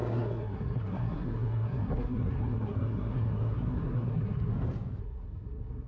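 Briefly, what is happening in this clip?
Car engine heard from inside the cabin under hard acceleration.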